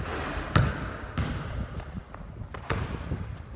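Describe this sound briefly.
Basketball being dribbled on a hard outdoor court: a series of irregularly spaced thumps.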